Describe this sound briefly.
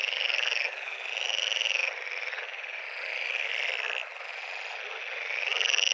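A chorus of many frogs calling at a pond: a dense, continuous mass of calls.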